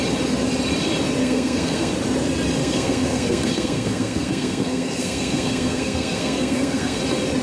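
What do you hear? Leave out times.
Freight train of railroad tank cars rolling past close by: a steady rumble of steel wheels on the rails, with a steady tone running through it.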